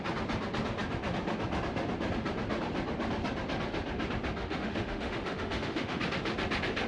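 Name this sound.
train whistle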